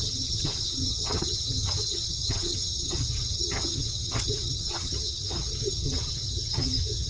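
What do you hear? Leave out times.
A steady, high-pitched chorus of insects.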